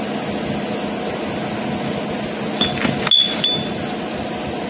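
Turned steel shafts clinking against each other a few times about three seconds in, one clink ringing briefly at a high pitch. A steady background hum runs throughout.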